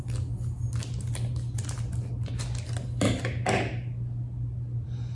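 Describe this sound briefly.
Plastic jerky wrapper crinkling and tearing as it is opened.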